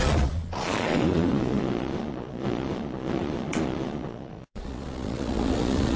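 Special-effect missile sound: a rushing roar that keeps up through the whole stretch, with a single sharp tick midway, a sudden dropout about three-quarters of the way through, then the roar swelling again as the missile comes in.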